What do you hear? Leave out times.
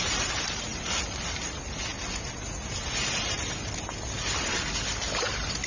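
Steady outdoor hiss of a riverbank, with a few faint clicks and taps from handling gear.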